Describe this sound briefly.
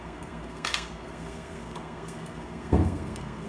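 Knocks and clacks from handling shellfish at a table.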